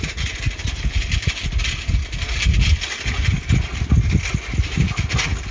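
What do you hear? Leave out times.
Bicycle ridden over a dirt track: tyres on loose dirt and clicks and rattles over bumps, with wind buffeting the microphone.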